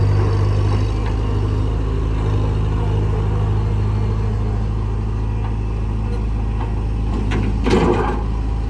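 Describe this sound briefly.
Bobcat 843 skid steer's diesel engine running under throttle, its note rising and easing as the machine drives and works its lift arms.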